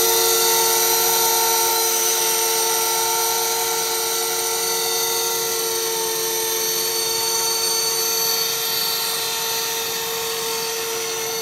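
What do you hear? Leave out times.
Align T-Rex 450 electric radio-controlled helicopter flying, its brushless motor, gears and rotor giving a steady high whine.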